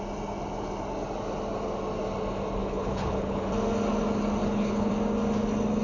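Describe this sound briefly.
Crawler bulldozer's diesel engine working under load as the blade pushes earth.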